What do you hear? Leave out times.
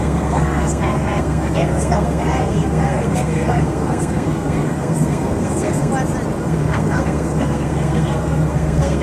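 Steady low drone of an airliner cabin in flight, with faint, indistinct voices of people talking.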